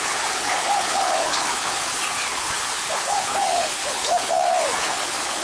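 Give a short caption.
Spotted doves cooing.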